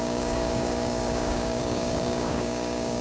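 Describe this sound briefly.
BikeBerry 49cc four-stroke motorized bicycle engine running under way at a steady, unchanging speed.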